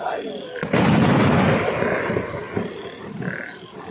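An aerial shell from a Pandyan-brand 30-shot firework cake bursting overhead about half a second in: one sharp bang followed by a loud noisy rumble that fades away over about two seconds.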